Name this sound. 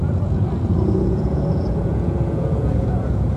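car engine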